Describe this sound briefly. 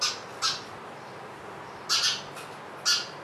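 House sparrow giving short, sharp chirps, irregularly spaced and often in quick pairs, while it faces and confronts its own reflection in a mirror.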